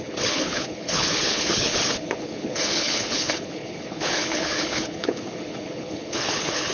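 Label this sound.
cordless drill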